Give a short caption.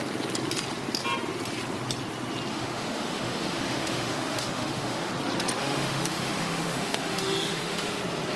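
Quail sizzling as they deep-fry in butter and oil in an aluminium wok, over a steady hiss of street traffic.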